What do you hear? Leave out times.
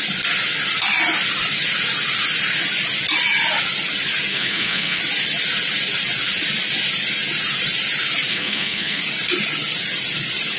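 Besan boondi (gram-flour batter drops) deep-frying in hot oil in a kadhai: a steady high sizzle.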